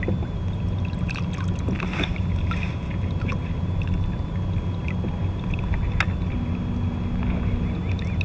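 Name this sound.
water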